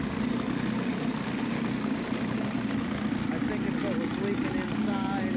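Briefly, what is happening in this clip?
1957 West Bend 7.5 hp two-cylinder two-stroke outboard running steadily at low speed in a test tank, its propeller churning the water, just after its head gasket and broken head bolts were repaired.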